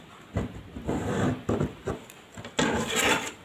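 Paper and a plastic ruler sliding and rubbing on a wooden tabletop while a line is ruled in ballpoint pen on a paper pattern piece. There are a few irregular scraping rubs, the loudest around the middle.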